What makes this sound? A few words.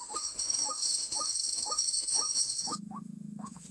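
waterhen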